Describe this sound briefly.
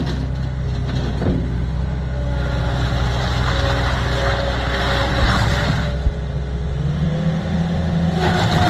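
John Deere 314G skid steer's Yanmar 2.0 L four-cylinder turbo diesel running steadily, with an on-and-off whine as the loader arms are worked and a few sharp clunks.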